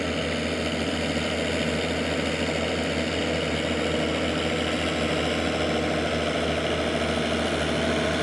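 Zetor tractor's diesel engine running steadily at idle, an even, unchanging low rumble.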